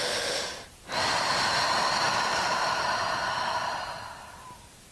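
A woman breathing audibly while she moves: a soft breath, then about a second in a longer, louder breath that fades out over a few seconds.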